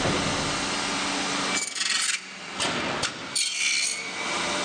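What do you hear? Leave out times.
CNC channel letter bending machine working aluminium profile strip in an automatic cycle.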